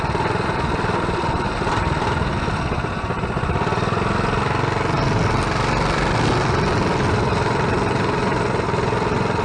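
Coleman mini bike's small single-cylinder, lawnmower-type engine running steadily under way, loud and raspy.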